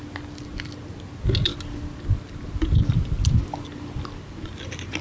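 Handling noises as pliers work a hook out of a large porcupine pufferfish held in a lip-grip tool: scattered small clicks, with crunchy low thumps about one and a half seconds in and a quick cluster of them a little past three seconds.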